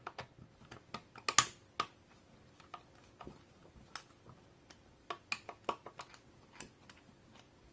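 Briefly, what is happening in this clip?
Irregular clicks and taps of hard plastic and metal as a hex screwdriver tightens the tensioner bolts and hands move the 3D printed tracks.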